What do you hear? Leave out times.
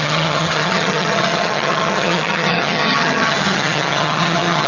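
A pack of U-car class dirt-track race cars running at speed, several engines at once with overlapping pitches rising and falling as the cars go through the turns.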